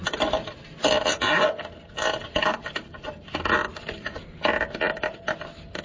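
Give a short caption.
Nylon zip ties being threaded and pulled tight around a wiring harness.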